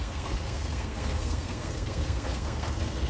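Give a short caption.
Rain falling during a thunderstorm, with scattered drop ticks over an even hiss and a steady low rumble underneath.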